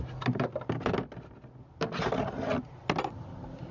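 Screwdriver prying a small rubber plug out of the plastic access hole for the spare-tire release in the cargo floor. A quick run of sharp clicks and scrapes in the first second, a rustling scrape around two seconds in, and one sharp click a second later.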